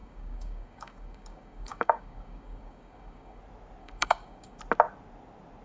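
Short, sharp clicks as moves are played in a fast online chess game: three louder clicks about one and a half, four and four and a half seconds in, with a few fainter ticks between them.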